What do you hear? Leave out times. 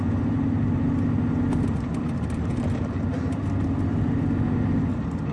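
Caterpillar C13 ACERT diesel engine of an MCI D4500CL coach running under way, heard from aboard the bus. Its note rises and falls several times as it pulls and eases off, with light rattles and clicks throughout.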